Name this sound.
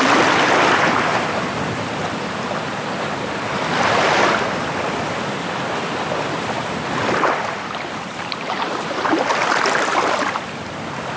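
waves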